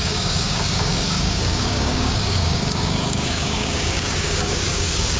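Beef tripe sizzling in oil on a large flat iron griddle as it is stirred with a metal spatula, a steady hiss over a low, continuous rumble of street traffic.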